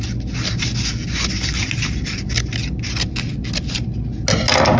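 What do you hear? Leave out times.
Scissors snipping a strip of colored paper into a fringe, a run of short cuts one after another.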